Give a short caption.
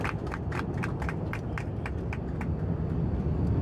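Airbus A350-900 cabin at takeoff.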